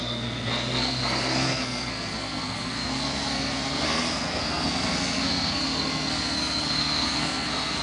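Heavy brush truck's engine running under load as the truck drives, its pitch rising about half a second in as it picks up speed, with a thin high whine riding over the engine.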